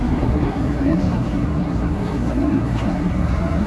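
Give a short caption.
Steady hum of an idling vehicle engine over street traffic noise.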